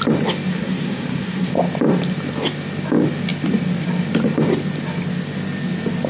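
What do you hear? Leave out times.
Eating semolina porridge with a metal spoon from a ceramic bowl.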